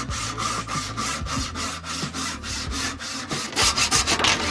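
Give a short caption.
Hand crosscut panel saw resawing a maple board along its length.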